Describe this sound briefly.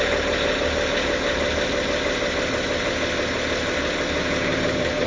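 BMW 325d's M57 3.0-litre straight-six turbodiesel idling at the twin tailpipes just after its first start with the diesel particulate filter removed.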